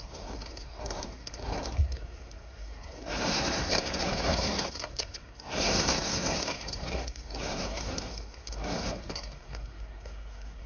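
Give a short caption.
Radio-controlled rock crawler's electric motor and gearbox running.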